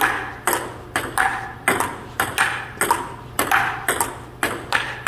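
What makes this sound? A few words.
table tennis ball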